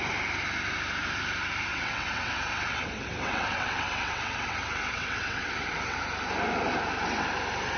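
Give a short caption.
High-pressure water jet from a pressure-washer lance hissing steadily as it blasts the wooden spindles and rails of a deck railing.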